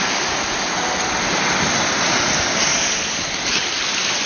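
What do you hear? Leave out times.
Surf: small waves breaking and washing over wet sand at the water's edge, a steady rushing wash.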